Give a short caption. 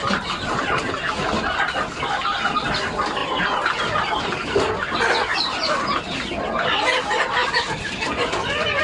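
Flock of backyard gamefowl chickens clucking and calling all at once, a dense continuous chatter of many birds.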